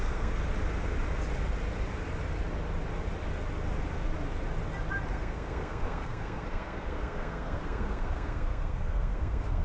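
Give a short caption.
Street traffic ambience.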